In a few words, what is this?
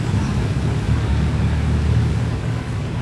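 vehicle engine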